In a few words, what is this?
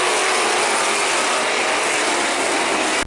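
race car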